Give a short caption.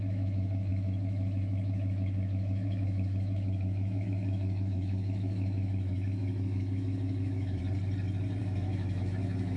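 A 1979 Chrysler Cordoba's V8 running through its new exhaust.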